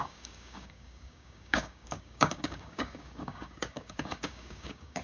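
Small scissors clicking and snipping as they pierce and cut the foil seal on a slime jar, a string of irregular light clicks and taps.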